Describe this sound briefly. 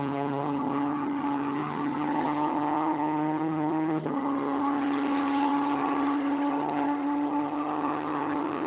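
Race car engine running at high revs, starting abruptly with its pitch rising slowly.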